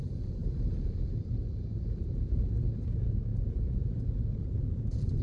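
Steady low rumble of a vehicle driving on a snow-covered road, heard from inside the cabin.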